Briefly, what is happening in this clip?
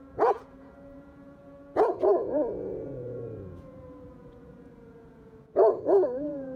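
Village fire siren sounding one long steady wail that slowly rises and falls in pitch, while a dog howls along with it in several drawn-out howls.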